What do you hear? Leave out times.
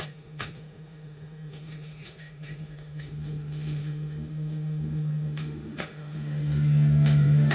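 Sparse sharp clicks and snaps of a machete cutting at the stalk of a salak fruit bunch on the palm.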